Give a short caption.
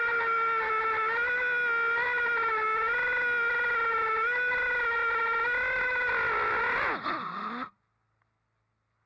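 Brushless motors and propellers of a 5-inch FPV quadcopter heard through its onboard camera: a steady whine whose pitch wavers gently with throttle.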